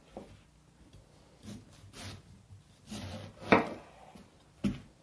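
Kitchen knife cutting straight down through a peeled pineapple beside the core and knocking on the cutting board: a few soft scraping cuts, then two sharp knocks near the end.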